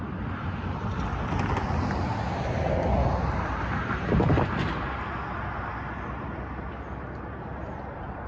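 A pickup truck driving past close by: its tyre and engine noise swells, peaks with a falling pitch about halfway through, with a brief clunk at the loudest moment, then fades into steady traffic noise.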